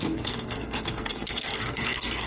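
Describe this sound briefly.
A small metal ball rolling and rattling down the curving tracks of a 3D-printed plastic marble machine, clicking against the plastic as the top knob is turned by hand.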